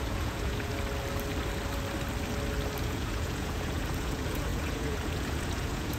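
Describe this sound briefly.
Steady rushing of flowing water, unbroken throughout.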